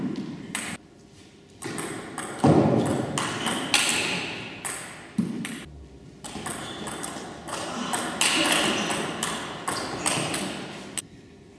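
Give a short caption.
Table tennis ball clicking sharply off rackets and the table in fast rallies, several points in a row with short pauses between them, each hit ringing briefly in the hall.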